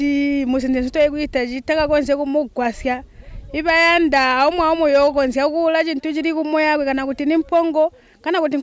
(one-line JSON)
{"title": "Sebungwe River Mouth, Binga, Zimbabwe - i'm Tema Munkuli Secretary of Simatelele Women’s Forum...", "date": "2016-07-19 11:00:00", "description": "Tema Munkuli is the Secretary of Simatelele Women’s Forum. Tema talks about the duties of the Forum’s 25 members and how they are organising themselves. Among the benefits for the women she mentions that the women are able to afford the school fees for their children and buying livestock such as goats.\na recording by Ottilia Tshuma, Zubo's CBF at Simatelele; from the radio project \"Women documenting women stories\" with Zubo Trust, a women’s organization in Binga Zimbabwe bringing women together for self-empowerment.", "latitude": "-17.75", "longitude": "27.23", "altitude": "502", "timezone": "Africa/Harare"}